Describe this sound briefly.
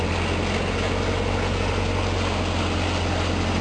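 Guru Hindustan 'Missile Model' paddy thresher running.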